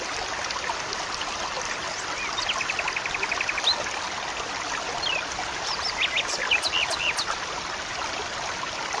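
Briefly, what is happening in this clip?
Steady wash of running water in the forest.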